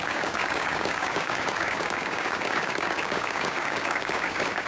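Audience applauding: many hands clapping in a steady, dense stream of claps.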